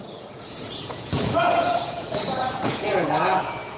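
Basketball game in a reverberant covered court: players and spectators calling out, with a single basketball thud just over a second in.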